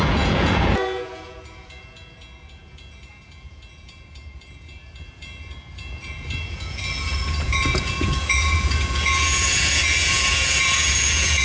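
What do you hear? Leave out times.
A train approaching and running past.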